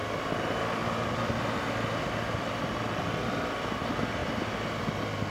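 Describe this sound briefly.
BMW R1200GS Adventure's flat-twin boxer engine running under way. The revs rise and fall with the throttle, climbing sharply a few times.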